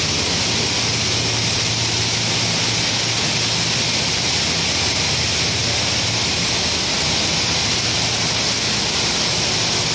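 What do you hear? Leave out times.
Automatic grain-cleaning plant running: the grader/destoner decks shaking grain through, with bucket elevators working, giving a steady mechanical hum under an even hiss.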